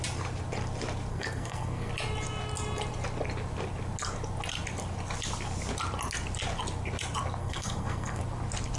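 Eating sounds from a Dwaeji Bar ice cream bar: irregular crisp crunches and bites of its crumbly chocolate coating, with chewing and small wet mouth clicks.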